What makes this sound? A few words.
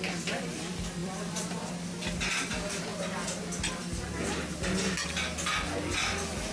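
cutlery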